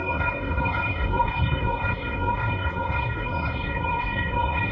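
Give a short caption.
Railroad grade crossing warning bell ringing steadily in a fast, even pulse.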